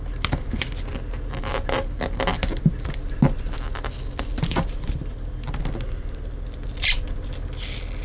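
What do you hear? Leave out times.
A playing card sliding under the glass back of a Samsung Galaxy S24, scraping and crackling as it cuts through the adhesive. Small clicks are scattered throughout.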